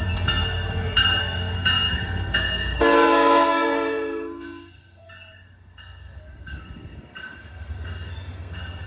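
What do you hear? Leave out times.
SunRail commuter train moving through the station.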